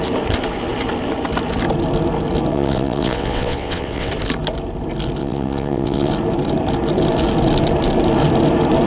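Wind and road noise on a camera mounted on a moving bicycle: a steady rumble with scattered sharp clicks and rattles.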